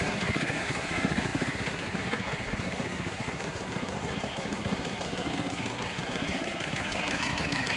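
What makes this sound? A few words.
tractor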